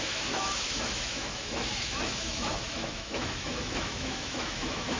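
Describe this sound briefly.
Steam locomotive hissing as it vents steam.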